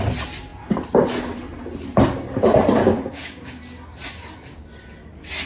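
A few sharp knocks and clunks of washing-machine parts being handled, about half a second in, again near one and a half seconds in and around two and a half seconds in, then only faint handling noise.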